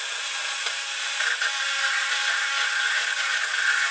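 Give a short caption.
An angle grinder runs at medium speed, driving a flexible shaft whose rotary burr grinds into the wood of a box wall. There is a steady motor whine, and a rasping cut swells and fades each time the burr bites into the wood.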